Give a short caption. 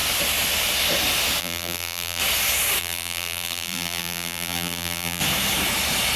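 Steady loud hiss of steam from a Stanier Class 8F steam locomotive.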